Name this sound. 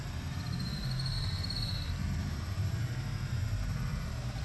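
insect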